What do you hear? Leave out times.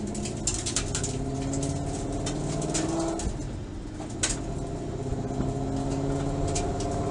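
Inside the cabin of a 2014 Ford Boss 302S: the 5.0-litre V8 runs at low road speed, slows.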